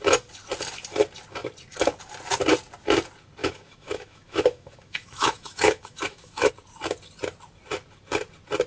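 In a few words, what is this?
ice chewing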